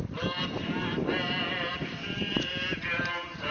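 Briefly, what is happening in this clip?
Crowd singing a slow Lenten hymn together in long held notes.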